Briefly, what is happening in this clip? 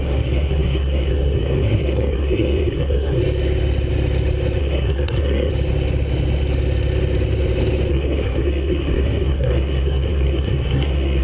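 Rotax 912 flat-four aircraft engine fed by an AeroInjector, running steadily at taxi power and heard from inside the cockpit.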